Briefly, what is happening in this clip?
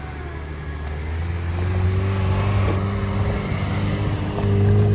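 Lada Niva's 1.7-litre four-cylinder petrol engine pulling the car along a rough track.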